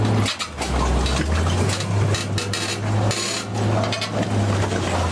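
Excavator's diesel engine running under load with a steady low drone that drops in pitch about half a second in, while its rock-cutting attachment grinds and clatters against marble in a narrow cut.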